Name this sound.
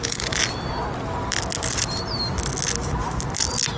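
knife cutting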